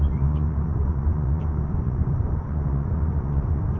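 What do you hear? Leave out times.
Open-air lake ambience.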